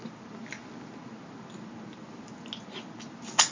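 Close-miked mouth and eating sounds: a few small wet clicks, then a sharp smack about three and a half seconds in as a small boiled potato dipped in sauce goes into the mouth and is bitten.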